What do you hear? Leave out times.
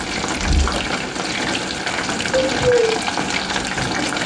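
Battered chicken cubes deep-frying in hot oil in a pot: a steady sizzle with dense fine crackling.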